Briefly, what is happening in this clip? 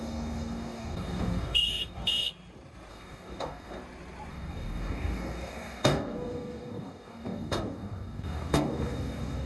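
Heavy diesel dump truck running while its raised bed tips a load of soil, with a steady low engine rumble.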